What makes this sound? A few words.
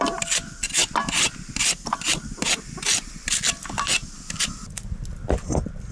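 scraping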